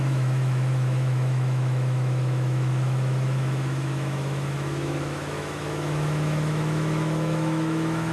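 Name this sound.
car engine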